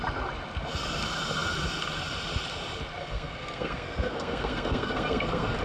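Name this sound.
scuba bubbles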